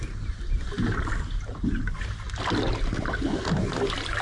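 Water lapping and trickling against the hull of a small boat, in a few short irregular splashes over a steady low rumble.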